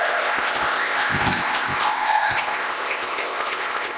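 Congregation applauding steadily, an even wash of many hands clapping, well below the level of the speech around it.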